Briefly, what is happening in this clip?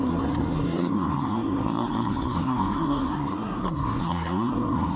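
Motocross dirt bike engine being ridden hard round a track, its revs rising and falling over and over.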